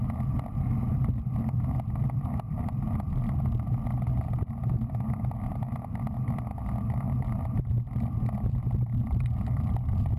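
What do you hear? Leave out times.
Steady wind rush and road noise on the microphone of an action camera riding on a racing bicycle at speed.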